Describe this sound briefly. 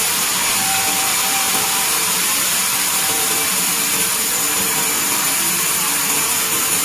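Vertical band sawmill ripping a board from a timber on its carriage.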